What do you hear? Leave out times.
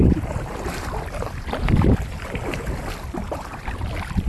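Kayak paddle strokes dipping and splashing in calm water.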